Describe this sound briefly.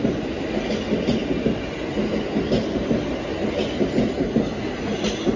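R160 New York City subway train passing through a station without stopping.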